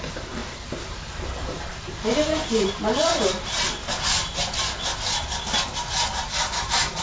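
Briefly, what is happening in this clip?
A hand rubbing oil around a stainless-steel plate.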